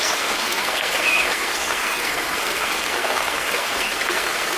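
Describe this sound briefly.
Steady rushing water, like a running stream.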